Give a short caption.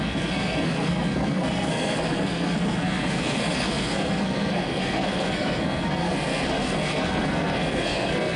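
Freight train boxcars rolling steadily past at close range: a continuous rumble of steel wheels on the rails, with clatter over the rail joints.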